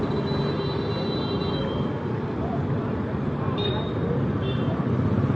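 Busy city-street traffic: motorcycles, scooters and auto-rickshaws running past with a steady engine hum, under the voices of passers-by. A few brief high-pitched tones and clicks cut through, about half a second in and again about three and a half seconds in.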